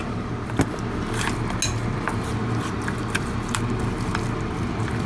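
Wooden chopsticks stirring seasoned minced chicken in a stainless steel bowl, mixing in the marinade: soft squishing with irregular sharp clicks as the chopsticks knock the metal sides, the loudest about one and a half seconds in, over a steady low hum.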